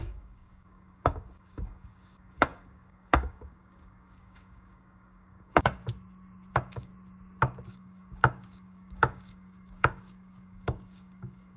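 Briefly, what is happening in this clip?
A chef's knife chopping on a wooden cutting board.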